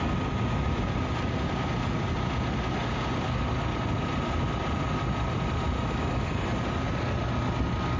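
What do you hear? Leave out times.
Refrigeration condensing unit running steadily, its semi-hermetic compressor giving a low hum with a thin high tone over it. The system is short of refrigerant and running at low suction pressure.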